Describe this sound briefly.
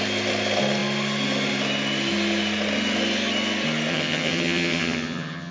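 Electric hand mixer with twin wire beaters beating flour into creamed butter and cream cheese.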